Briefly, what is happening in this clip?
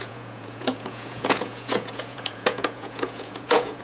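Stiff clear plastic retail box and its cardboard sleeve being handled and opened.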